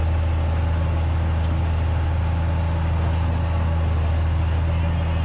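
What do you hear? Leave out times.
Tractor engine running steadily under load while pulling a mouldboard plough through the soil: an even, low drone that does not change.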